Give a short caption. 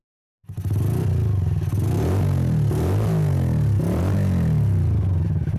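A motorcycle engine runs through an aftermarket BRC muffler with a stainless-steel outlet. It is revved up and down several times.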